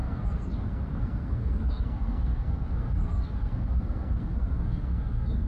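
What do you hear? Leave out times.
Outdoor ambience: a steady low rumble of background noise.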